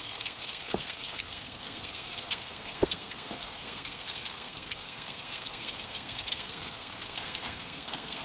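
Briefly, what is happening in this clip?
A steady, even hiss, like light rain, with a few sharp clicks.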